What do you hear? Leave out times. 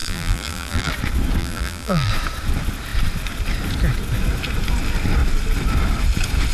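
Mountain bike setting off down a dirt trail.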